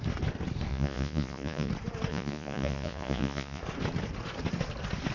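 Wind buffeting the microphone of a rider-mounted camera on an Irish Draught horse moving at speed, with the horse's hoofbeats thudding on wet turf.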